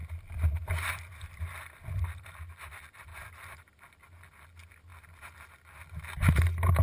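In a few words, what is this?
paintball marker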